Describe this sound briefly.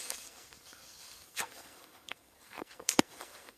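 Three long breaths blown by mouth into the valve of an inflatable camping pillow, each a rushing hiss of air, the last the longest. Small clicks and fabric rustles of handling come between the breaths.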